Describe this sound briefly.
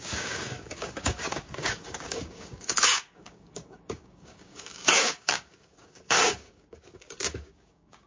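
Clear packing tape being pulled off a handheld tape dispenser and pressed onto a cardboard box, with several short rips of tape.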